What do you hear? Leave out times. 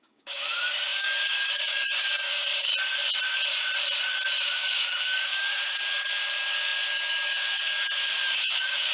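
Magnetic drill press drilling through an aluminium plate: a steady motor whine over the bit's cutting noise, the pitch dipping slightly at times under load.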